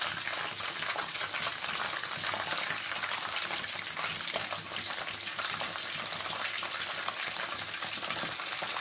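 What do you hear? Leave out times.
Batter-coated soya chunks deep-frying in a kadai of hot oil: a steady, dense crackling sizzle.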